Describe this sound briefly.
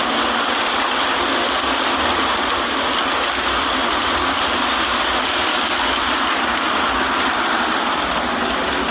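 Model trains running on a layout, a Rio Grande passenger train among them: a steady rumble and clatter of small wheels rolling on the track.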